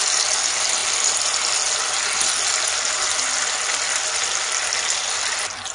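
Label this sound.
frying pan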